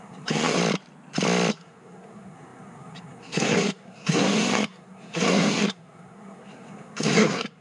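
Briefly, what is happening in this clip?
Traxxas TRX 3.3 nitro two-stroke glow engine being cranked in several short bursts.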